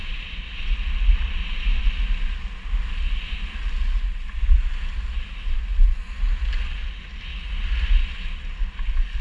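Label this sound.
skis on snow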